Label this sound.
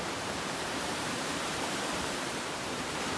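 water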